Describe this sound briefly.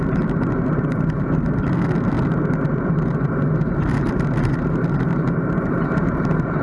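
Steady wind rush over the microphone of a camera on a moving bicycle during a road ride.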